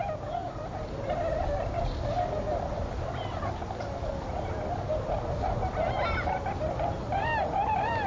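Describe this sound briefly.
A flock of swans calling.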